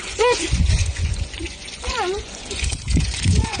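Water running from a garden hose, splashing onto soil and paving, with two short voice sounds.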